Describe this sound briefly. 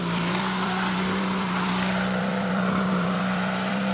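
Toyota Land Cruiser HDJ80's 4.2-litre straight-six turbodiesel held at high, steady revs under load while it climbs a muddy slope.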